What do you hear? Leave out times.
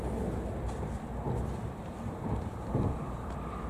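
Passenger-cabin noise of an N700-series Shinkansen running on elevated track: a steady low rumble.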